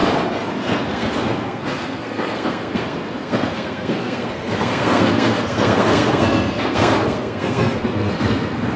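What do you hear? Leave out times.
Double-stack container train's well cars rolling past at close range: a steady rumble of steel wheels on rail, broken by many sharp clacks as the wheels cross rail joints.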